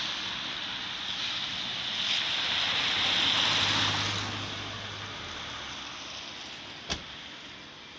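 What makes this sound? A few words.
rain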